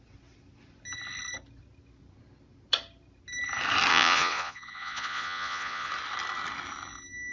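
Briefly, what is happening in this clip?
Small electric motor and gearing of a battery-powered HO scale streetcar running along the track, with a steady high whine over the running noise.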